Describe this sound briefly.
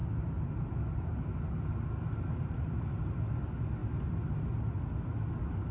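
Steady low cabin rumble inside an Airbus A350-1000 on approach, from its Rolls-Royce Trent XWB engines and the airflow over the airframe, even and unbroken throughout.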